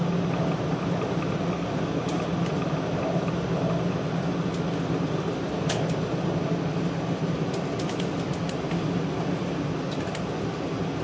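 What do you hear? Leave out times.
Steady running noise of an E4 series Max double-decker Shinkansen, heard inside the upper-deck passenger cabin: a low, even hum with a few faint ticks.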